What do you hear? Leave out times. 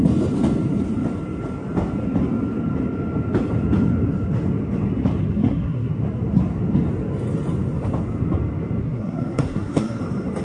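Express passenger train running along the rails, heard from on board: a steady rumble with clicks from the rail joints and a thin wheel squeal at times.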